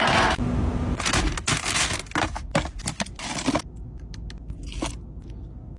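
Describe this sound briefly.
Takeaway food being handled.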